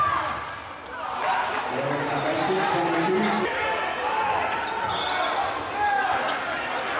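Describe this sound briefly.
Basketball game sounds in an echoing gym: the ball bouncing on the hardwood court, short sneaker squeaks, and players and spectators shouting and talking.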